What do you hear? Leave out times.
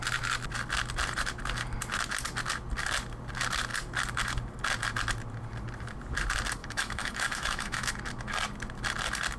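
A new, heavily lubed QiYi Wushuang M 5x5 speedcube being turned continuously by hand: fast, irregular clicking and scratchy plastic layer turns. The inner layers sound sandy, as a cube does on its first turns out of the box before it is broken in.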